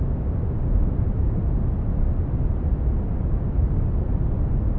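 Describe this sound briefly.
Industrial fans blowing: a steady, even rush of air, heavy in the lows with little high hiss.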